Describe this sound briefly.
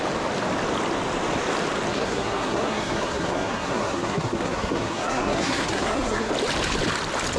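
River rapids rushing steadily around the wading angler, a constant roar of fast water.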